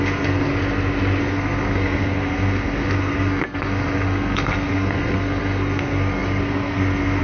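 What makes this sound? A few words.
motor hum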